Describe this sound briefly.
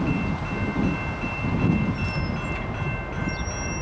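EJ&E SD38-3 diesel road switcher approaching slowly with a string of hopper cars, its engine rumbling low.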